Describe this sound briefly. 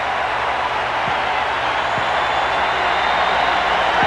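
Applause from a large stadium audience, a dense even clapping that grows slowly louder.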